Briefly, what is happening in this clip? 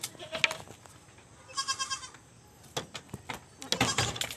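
Goats bleating.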